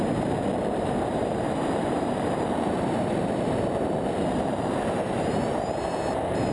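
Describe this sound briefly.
Steady, loud wind rush of the airflow over a GoPro camera on a hang glider's control bar in flight. It is an even, low rushing noise throughout.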